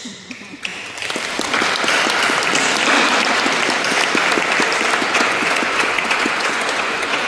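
Congregation and clergy applauding in a large church. A few scattered claps at first swell into full, steady applause about one and a half seconds in.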